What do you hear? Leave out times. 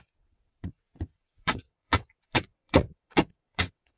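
Hand-milking.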